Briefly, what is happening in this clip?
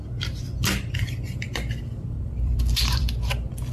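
Slime with mini balls mixed in, being squished and stretched by hand, giving irregular sharp pops, crackles and crunches.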